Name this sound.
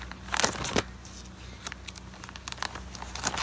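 binder pages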